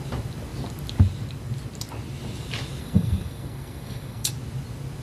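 Someone tasting a drink: low swallowing thumps about one and three seconds in, small clicks, and a sharp tap about four and a half seconds in. A steady low hum runs underneath.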